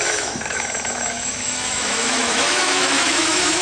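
A small 280mm racing quadcopter's motors and oversized props buzzing in flight. The sound fades as the drone climbs high, then grows louder again as it comes back down.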